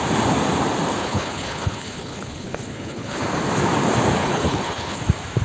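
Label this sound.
sea waves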